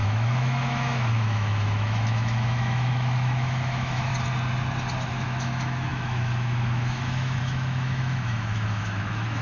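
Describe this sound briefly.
Heavy diesel engine of an earthmoving machine running under changing load.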